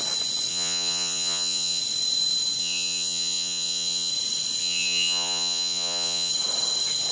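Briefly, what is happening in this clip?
Steady high-pitched trilling of insects.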